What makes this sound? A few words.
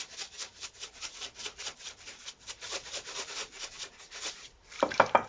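pepper shaker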